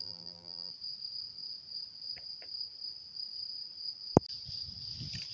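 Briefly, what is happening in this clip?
Insects chirring in grass: a steady high-pitched buzz that never breaks.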